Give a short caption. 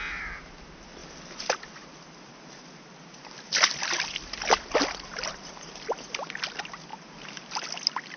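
Water splashing and a landing net being handled as a salmon is unhooked in the shallows.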